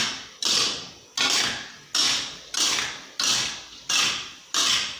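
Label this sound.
spatula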